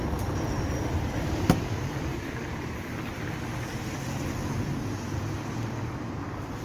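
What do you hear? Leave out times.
Outdoor street ambience dominated by a steady low rumble of wind buffeting a phone microphone.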